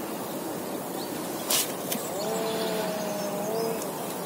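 Outdoor ambience: a steady background hiss with a short click about one and a half seconds in, then a faint distant animal call held for about a second and a half on two pitches.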